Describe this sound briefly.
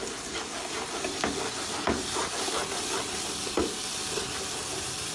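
Green peas and spices frying in oil in a pan with a steady sizzle, stirred with a wooden spatula that gives several sharp knocks against the pan at irregular moments.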